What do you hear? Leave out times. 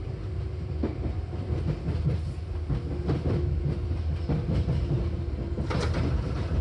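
Seibu 4000 series electric train running, heard from inside the car: a steady rumble of wheels on rail with a faint motor hum that drifts in pitch.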